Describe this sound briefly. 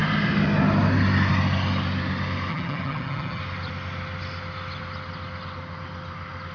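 Astro-Physics Mach2GTO mount's right-ascension motor whining steadily at one pitch as the mount slews.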